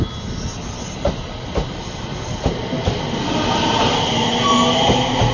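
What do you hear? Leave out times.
Aoimori Railway 701-series electric train pulling away and passing close by: the traction motors' whine climbs slightly in pitch as it gathers speed. The wheels click sharply over the rail joints a number of times, and the whole sound grows louder as the cars go past.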